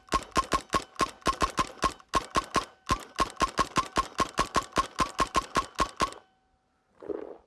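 T15 paintball marker firing a fast, even string of about thirty shots, four or five a second, fed without a break by an MCS Box Mag v2, with a faint steady whine beneath the shots. The firing stops about a second before the end, and a brief rustle follows.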